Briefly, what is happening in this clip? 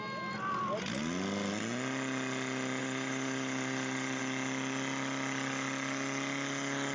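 Portable fire pump engine running hard under load as it pushes water through the hoses to the jets.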